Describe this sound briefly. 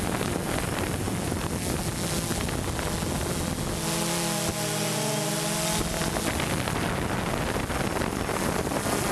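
Quadcopter drone's motors and propellers buzzing steadily, heard from the camera carried on the drone, with wind rushing over the microphone.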